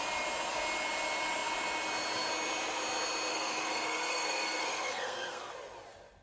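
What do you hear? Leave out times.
Electric hand mixer running steadily with a whine as its beater froths hot milk in a plastic measuring cup.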